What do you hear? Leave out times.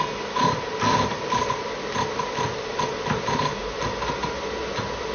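Stepper motors of a small CNC router giving short, irregular whines of one steady pitch with small clicks, as the axes are nudged by hand in small steps to line the bit up over the tool-setting block.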